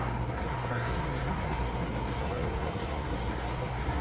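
Steady low room noise with a faint constant hum; no distinct events.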